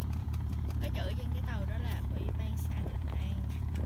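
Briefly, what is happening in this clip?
Strong sea wind buffeting the microphone.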